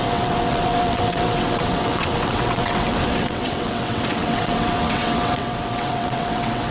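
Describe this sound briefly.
Steady indoor room tone: an even hiss with a constant thin hum running through it, and faint scattered ticks and short scuffs.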